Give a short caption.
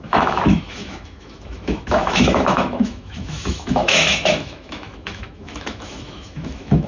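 A Weimaraner playing rough with a bread roll on its cushion: thumps and scuffling as it rolls, pounces and tosses the roll, with short bursts of vocalising now and then.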